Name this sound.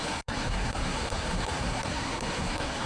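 tapping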